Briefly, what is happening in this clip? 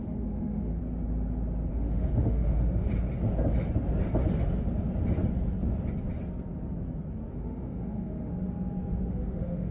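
Inside a 2018 Otokar Vectio C city bus under way.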